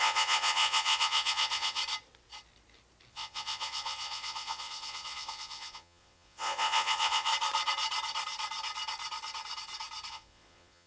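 A pitted engine valve being hand-lapped into its cast-iron cylinder-head seat with coarse lapping compound, the lapping stick spun rapidly back and forth between the palms. It makes a rough, rasping grind in three bouts of quick strokes. Each short pause is where the valve is lifted and turned before grinding resumes.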